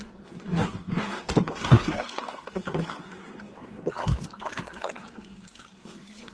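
A hooked perch splashing at the water's surface beside the boat, then a landing net scooped through the water to take it, with irregular splashes and knocks.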